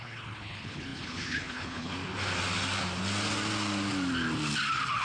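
Small rally car's engine revving hard as it approaches and passes at speed, its pitch rising and then falling, with a brief tyre squeal near the end.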